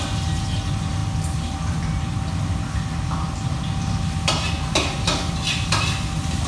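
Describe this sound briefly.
Commercial kitchen wok station.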